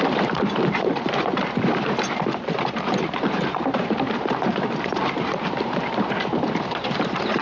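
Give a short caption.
Horse hooves clip-clopping along with a horse-drawn cart.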